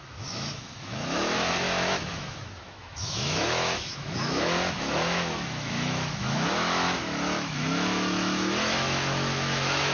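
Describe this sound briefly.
Formula Offroad buggy's engine revving hard in repeated rises and falls as it climbs a steep dirt bank with wheels spinning.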